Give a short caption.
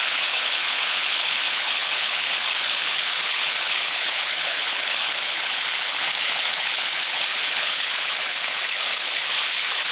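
Motor-driven multi-cam rocker-arm machine running fast on its speed control, a steady whirring clatter of many cams and linkages turning at once.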